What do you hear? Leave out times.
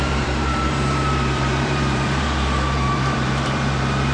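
John Deere 60G compact excavator's diesel engine running steadily under load.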